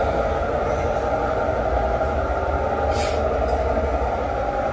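Model diesel locomotive's onboard sound running steadily: a prime-mover hum with a low rumble, and a short air hiss about three seconds in.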